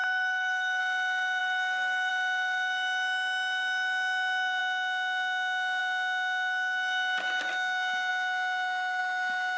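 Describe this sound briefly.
A speaker driven by an LM317 voltage regulator wired as an audio amplifier, sounding a loud, buzzy, siren-like tone with many overtones that slowly sinks in pitch. The chip is running at 32 volts without its heat sink, and the tone is "crying". A few brief clicks come through it.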